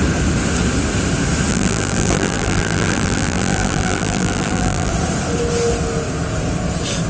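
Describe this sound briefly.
Hankyu 8300 series electric train running at speed, heard from inside the driver's cab: a steady rumble of wheels on wet rails.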